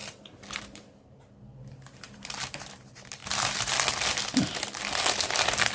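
Packaging crinkling as it is handled while thread skeins are sorted: sparse crackles at first, then denser and louder crinkling from about halfway through.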